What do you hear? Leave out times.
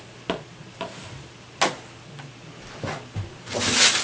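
Posters and their plastic sleeves being handled: a few light knocks.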